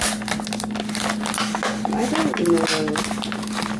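Thin plastic film wrapper of a Lunchables pizza kit crinkling as it is handled and pulled off the plastic tray, a quick irregular run of crackles.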